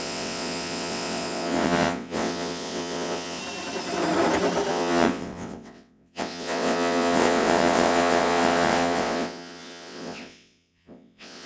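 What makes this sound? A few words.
hole saw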